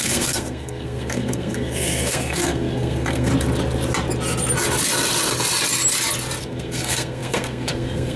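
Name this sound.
tongs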